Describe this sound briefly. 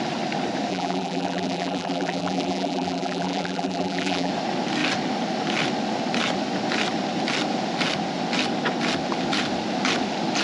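Potato fries frying in oil in a skillet, a steady sizzle.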